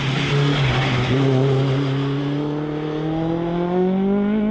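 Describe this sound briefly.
Highly tuned race engines in modified Mk1 Ford Escort race cars revving hard past the camera, climbing in pitch and dropping back at each quick gear change. Three separate passes follow one another, cutting in abruptly. One car fades away with a falling pitch before the last begins.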